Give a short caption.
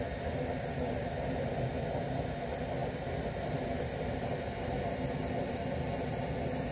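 Homemade used-oil burner stove running at full flame: a steady, unchanging rushing noise of flame and air.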